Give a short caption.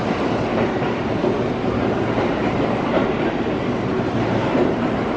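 Kintetsu commuter electric train pulling out of an underground station platform, gathering speed.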